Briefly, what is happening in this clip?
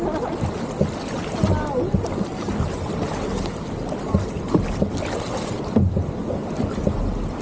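Paddling a tandem surfski: wing paddle blades splashing in and out of the water and sea washing along the hull, with wind buffeting the microphone.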